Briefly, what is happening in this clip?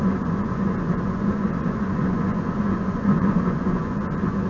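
Class 742 diesel-electric locomotive under way, its ČKD six-cylinder diesel engine running steadily, heard muffled from outside on the hood walkway.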